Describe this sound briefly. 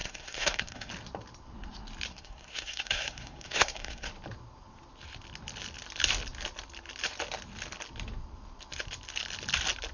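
Upper Deck hockey card foil packs being torn open and their wrappers crinkling, in quiet repeated bursts of rustling.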